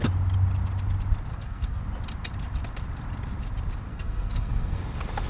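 Irregular small clicks and taps from hand work on a motorcycle's tail section, parts and fasteners being handled, over a low hum. Near the end a car pulls into the driveway.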